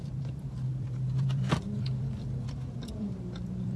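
Low steady hum of a car idling, heard from inside the cabin, with faint ticks and one sharp click about one and a half seconds in, over quiet chewing.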